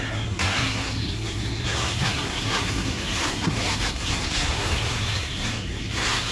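A steady low mechanical hum runs throughout, with a few sharp clicks and knocks from handling gear on the boat, the loudest one a little past the middle.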